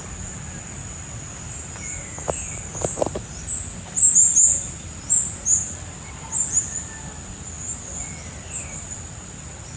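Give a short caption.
Outdoor evening ambience: a steady high insect drone over a low rumble.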